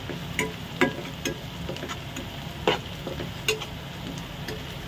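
Sliced onions and whole spices sizzling in oil in a non-stick frying pan, stirred with a slotted metal spatula that clicks and scrapes against the pan at irregular moments, about once a second.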